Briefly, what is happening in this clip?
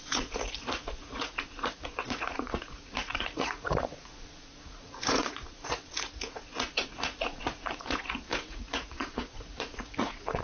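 Strawberry crepe cake being eaten: chewing and biting with many short, sharp mouth clicks throughout.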